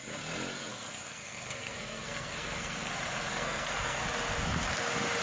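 A Honda Life JB5 kei car driving slowly at close range, its engine and tyres growing steadily louder as it comes nearer.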